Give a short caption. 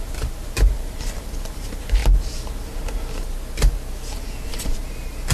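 Football trading cards being handled on a table.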